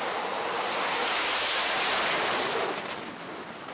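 EA-18G Growler's twin GE F414 turbofan engines at full power during a catapult launch off a carrier deck: a loud, even jet rush that is loudest around two seconds in and falls away in the last second as the jet climbs off.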